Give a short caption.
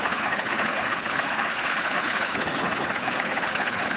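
Steady mechanical noise of vintage steam traction engines and an old tractor running as they roll past.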